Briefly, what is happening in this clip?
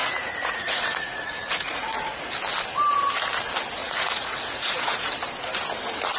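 Tropical forest ambience: a steady high-pitched insect drone.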